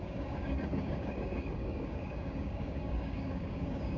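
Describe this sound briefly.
Freight cars of a manifest train (covered hoppers, tank cars and centerbeam flatcars) rolling past close by: a loud, steady rumble of steel wheels on the rails.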